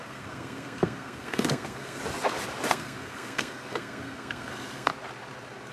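Plastic tarpaulin sheet being handled, unrolled and folded by hand: a few sharp crinkles and rustles over a steady background noise.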